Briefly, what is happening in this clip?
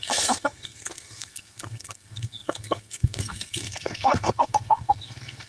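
Domestic chickens feeding: many sharp, irregular clicks of beaks pecking at grain.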